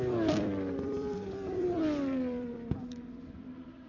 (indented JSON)
{
  "title": "Silverstone Circuit, Towcester, UK - british motorcycle grand prix 2021 ... moto two ...",
  "date": "2021-08-27 10:55:00",
  "description": "moto two free practice one ... maggotts ... olympus ls 14 integral mics ...",
  "latitude": "52.07",
  "longitude": "-1.01",
  "altitude": "158",
  "timezone": "Europe/London"
}